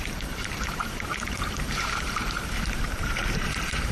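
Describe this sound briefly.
Kayak being paddled along a river: a steady hiss of moving water with many small, sharp splash and drip ticks from the paddle blades and water on the deck.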